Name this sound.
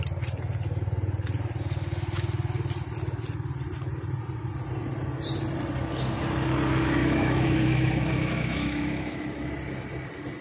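motorcycle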